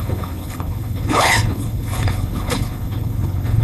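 A zipper on a fabric project bag pulled once, briefly, about one and a half seconds in, with faint rustling of cloth being handled around it.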